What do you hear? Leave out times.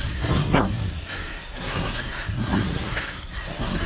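Wind buffeting the microphone of a body-mounted camera on a moving skier, with skis scraping over the snow.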